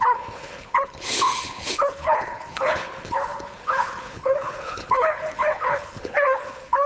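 A pack of scent hounds baying and yelping in chorus, several short calls a second from more than one dog, as they give voice while hunting a fox. A brief rush of noise about a second in.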